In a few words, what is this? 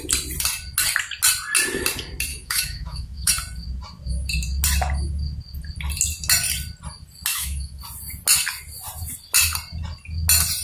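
spoon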